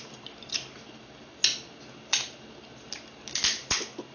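Mouth sounds of someone eating crab meat close to the microphone: chewing and wet lip smacks, heard as about seven sharp, separate clicks, the loudest two close together near the end.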